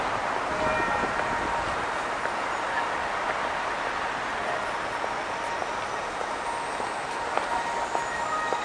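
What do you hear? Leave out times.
Steady outdoor city hubbub, with faint short high tones now and then and a few light clicks.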